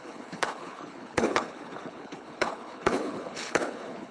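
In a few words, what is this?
fireworks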